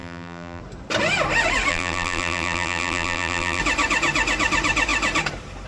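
Starter motor cranking the UD Nissan V8 diesel engine for about four seconds. It spins up with a rising whine, then holds an even rapid pulsing of about seven beats a second from the compression strokes. It stops abruptly without the engine catching.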